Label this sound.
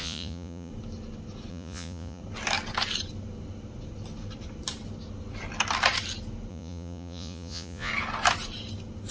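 book pages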